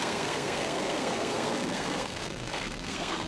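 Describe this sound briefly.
F-35B Lightning II's F135 jet engine running in hover and short-takeoff mode: a steady, loud rushing jet noise.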